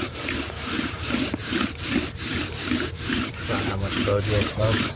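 Bow drill being worked: the wooden spindle is spun back and forth by the bow, grinding in the hearth-board socket with an even rasping rhythm of about three to four strokes a second. The socket is being burned in.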